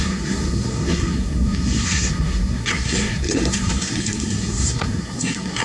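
Small water splashes and sloshing from a hooked bream being played in through shallow weedy water, over a steady low rumble of wind and handling noise. A few sharp clicks, the clearest about five seconds in.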